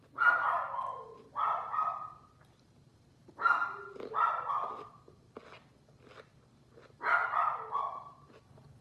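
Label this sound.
dog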